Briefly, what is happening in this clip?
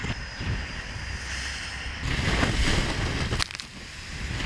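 KNRM lifeboat running at speed through choppy water.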